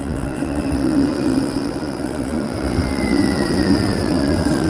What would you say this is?
Sound effects > Vehicles
Sound of a tram moving. Tram engine humming. This sample was recorded in Tampere, Finland during early winter (wet roads). Device used for recording was iPhone SE 2020. Sample might contain wind or other distant background noise. This recording was done for an audio processing assignment.
Tampere, tram, vehicle